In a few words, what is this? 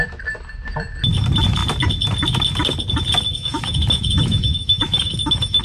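waterhen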